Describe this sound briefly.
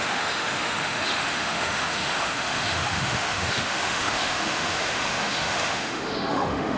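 Fountain water splashing.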